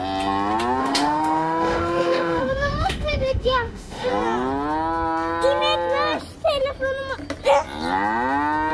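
A cow mooing: three long moos, each rising, holding and then falling in pitch.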